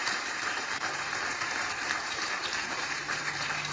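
Audience applauding steadily, heard played back through a laptop's speakers.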